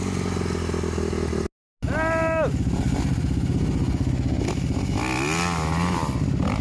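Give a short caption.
Four-stroke 250 dirt bike engines running and revving, the pitch rising and falling repeatedly, across three clips cut together.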